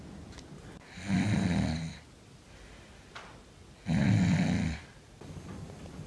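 A boy snoring: two long snores, each about a second, some three seconds apart.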